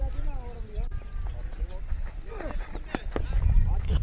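Steady low wind rumble on the microphone with faint voices in the first second, broken by a few sharp knocks: one about a second in and two close together near three seconds. Among the knocks is a cricket bat striking the ball for a shot that goes to the boundary.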